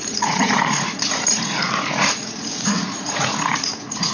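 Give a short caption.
Two dogs play-wrestling, making short, irregular growls and huffs.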